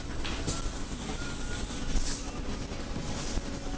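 Loud, steady rumbling and rattling of production machinery, with scattered clicks.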